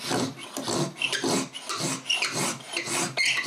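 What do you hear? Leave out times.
Lie-Nielsen No. 66 beading tool's steel cutter scraping a bead profile into hard maple. It starts with quick, short back-and-forth strokes.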